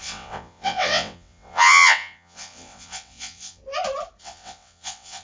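Golden conure giving a few short, harsh, arching squawks, the loudest about one and a half seconds in. It is the sound of a stressed bird held in a towel after beak clipping. Small clicks come in between the calls.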